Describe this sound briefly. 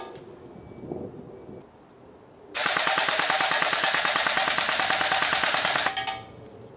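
Ares AM015 Honey Badger airsoft electric rifle firing: a quick run of single shots.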